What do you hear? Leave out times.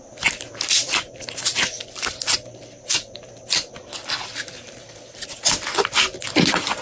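Glossy slime being squeezed, pressed and stretched by hand, giving a run of sharp, wet clicks and pops, in clusters with a few short pauses.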